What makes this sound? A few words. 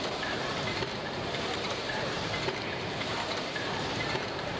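steam engine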